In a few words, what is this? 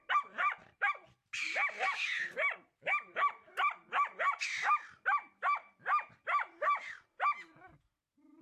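dog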